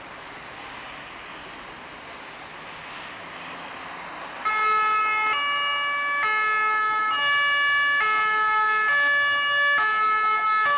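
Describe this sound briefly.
Scania P400 fire engine passing on an emergency run with its two-tone siren sounding. Before the siren there is a steady rush of traffic.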